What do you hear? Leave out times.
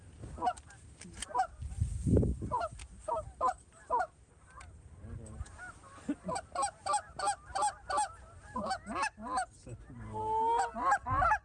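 A flock of Canada geese honking, many birds calling over one another in quick overlapping honks.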